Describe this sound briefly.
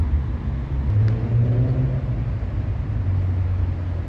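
Road traffic.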